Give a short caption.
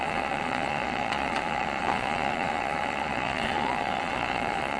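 Heavy diesel engine idling steadily.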